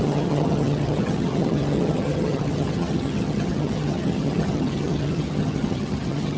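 A long roll of thunder over steady rain, slowly dying away.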